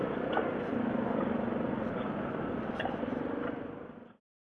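Yamaha 700 ATV's single-cylinder engine running at low trail speed over rocks, with scattered knocks and rattles from the machine. The sound fades about three and a half seconds in and then cuts to dead silence.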